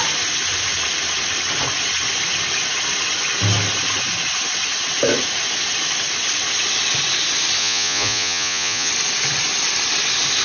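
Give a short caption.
Beef chunks, just added to hot oil with onion, ginger-garlic paste and whole spices, sizzling steadily in a metal pot.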